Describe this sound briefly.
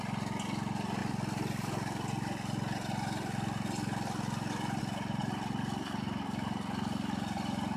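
Harbor Freight Predator 14 hp single-cylinder engine on a Sears Suburban Custom 10XL garden tractor running steadily while the tractor drives.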